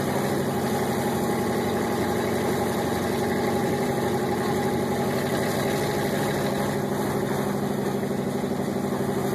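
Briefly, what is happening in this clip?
Dodge Ram pickup's engine running steadily while towing through snow.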